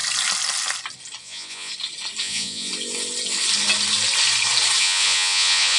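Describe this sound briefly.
Fish pieces sizzling in hot oil in a steel wok, a steady hiss.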